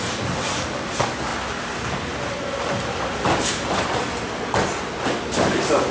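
Aikido practice on padded mats: a few short knocks and thuds of bare feet stepping and uniforms moving, mostly in the second half, over a steady hiss of room noise.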